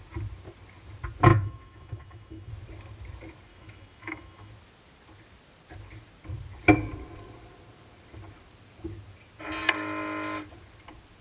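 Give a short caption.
A few knocks.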